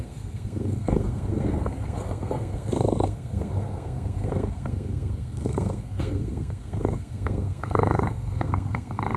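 Domestic cat purring steadily close by, a faint low rumble, with a few soft rustles as it kneads and settles on a shirt.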